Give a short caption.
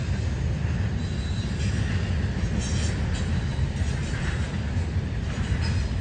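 Norfolk Southern double-stack intermodal train rolling past: a steady low rumble of the railcars, with short high-pitched wheel squeals coming and going throughout.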